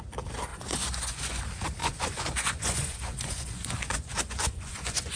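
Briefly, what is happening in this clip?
A small knife blade scraping and paring the thick stem of a freshly picked bolete mushroom: many short, quick scraping strokes with brief pauses.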